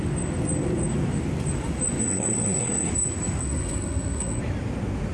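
City street ambience: a steady low rumble of road traffic, with a faint high-pitched whine that grows brighter in the middle.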